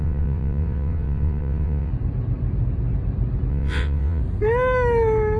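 Steady low hum inside a car. Near the end comes a single drawn-out, high-pitched call about a second long, rising at first and then held, preceded by a brief breathy rustle.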